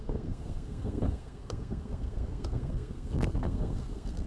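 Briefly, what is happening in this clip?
Wind buffeting the microphone of a camera on a moving bicycle: a loud, constant low rush that swells and eases throughout.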